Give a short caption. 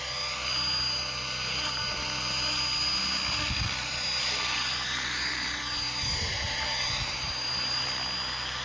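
Logo 500 3D electric RC model helicopter flying, with a steady high motor whine over the hum of the rotor blades. The pitch keeps gliding up and down as it manoeuvres.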